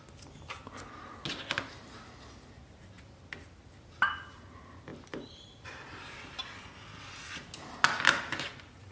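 Rotary cutter and acrylic quilting ruler on a cutting mat: a sharp click about three and a half seconds in as the cutter is brought to the ruler, a soft rasp as the blade rolls through the fabric along the ruler's edge, and a cluster of louder clicks and knocks near the end as the cut finishes.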